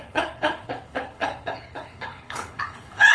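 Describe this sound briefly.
Women laughing hard.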